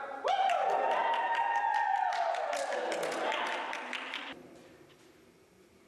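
A small group cheering and clapping, with a long whoop that slides down in pitch, all fading out after about four seconds.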